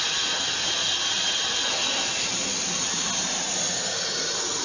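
Lollipop vending machine's spiral grabber mechanism running: a steady whirring hiss with a thin high whine that rises in pitch just at the start and falls back about halfway through as the coil works in the lollipop pile.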